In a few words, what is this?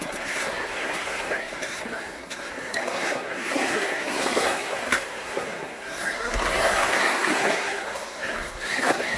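waves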